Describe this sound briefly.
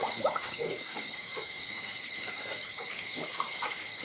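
Night chorus of calling frogs and insects: a fast, pulsing high trill that never lets up, over a steady high whine. Short faint squeaks and scuffles are scattered through it.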